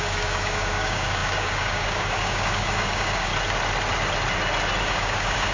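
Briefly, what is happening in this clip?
Dump truck's diesel engine running steadily while its hydraulic hoist raises the loaded bed to tip out the dirt.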